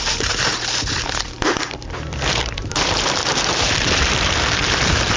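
Plastic food bag of chicken and spices crinkling and crackling as it is handled and squeezed to coat the meat. About two and a half seconds in it gives way abruptly to a steady hissing rush.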